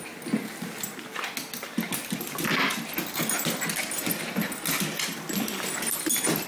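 Excited Maltese dog making small dog sounds while jumping about on a hardwood floor, with a stream of quick clicks and scuffs from her claws and paws, and one louder sound about two and a half seconds in.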